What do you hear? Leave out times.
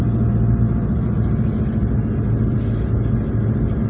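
Pickup truck driven slowly downhill on an icy road, heard from inside the cab: a steady low engine hum and tyre rumble, with a few faint clicks scattered through, the tyres fitted with snow chains for the ice.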